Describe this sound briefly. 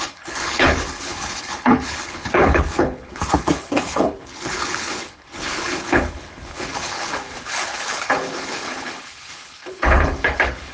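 Plastic wrapping rustling and crinkling, with foam packing blocks being handled, as a waffle iron is unpacked. The sound is irregular, with several sharper knocks along the way.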